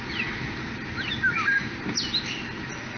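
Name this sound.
bird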